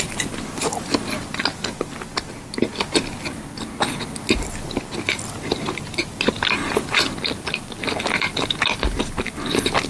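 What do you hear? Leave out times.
A person biting and chewing firm block cheese, with a dense, irregular run of short mouth clicks and smacks.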